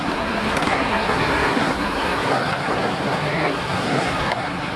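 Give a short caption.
Steady road traffic noise of a busy city street, with car engines passing.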